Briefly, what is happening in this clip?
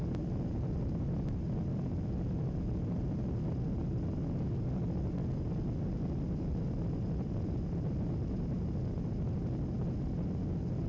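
Steady cabin noise of a Boeing 767-300ER in its climb: a low rumble of jet engines and rushing air heard from inside the cabin, with a faint high tone over it.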